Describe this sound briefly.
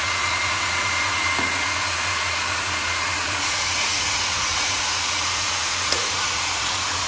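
Small handheld hair dryer running steadily, blowing on a puppy's wet fur, a steady rush of air with a thin whine.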